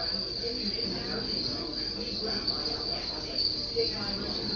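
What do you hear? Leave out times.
A cricket singing: one continuous high-pitched trill that never breaks, with faint, irregular background noise beneath it.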